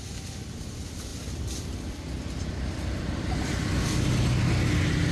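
A motor vehicle's engine approaching, a low steady hum that grows louder, loudest over the last couple of seconds.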